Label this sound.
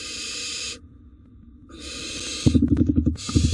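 barn owl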